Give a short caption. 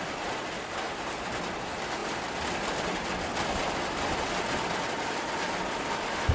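Heavy rain pouring steadily.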